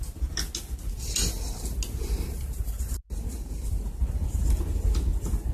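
Phillips screwdriver turning out the small screws on the top cover of a Zama carburetor: a scatter of light metallic clicks and scrapes, with one sharper click about one and a half seconds in.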